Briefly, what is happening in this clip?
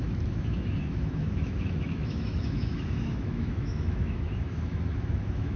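Outdoor ambience.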